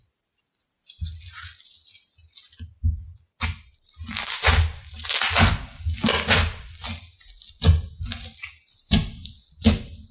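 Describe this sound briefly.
Slime full of foam beads squeezed and stretched by hand.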